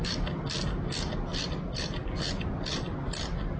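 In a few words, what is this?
socket wrench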